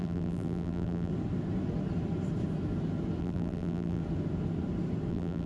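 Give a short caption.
Steady cabin noise of a Ryanair Boeing 737-800 in descent, heard from a window seat over the wing: engine and airflow rumble.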